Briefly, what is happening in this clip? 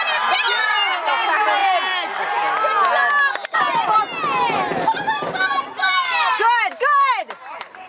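Many spectators' voices talking and calling over one another, no single voice clear.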